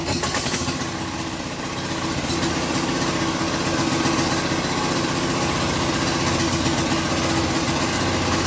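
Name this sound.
diesel engine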